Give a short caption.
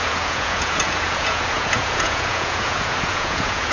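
Steady outdoor background hiss, with a few light clicks from a stainless frying pan and its clip-on handle being handled.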